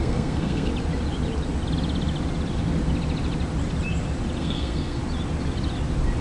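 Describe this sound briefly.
Small wild birds chirping and twittering in short, high phrases scattered throughout, over a steady low background rumble.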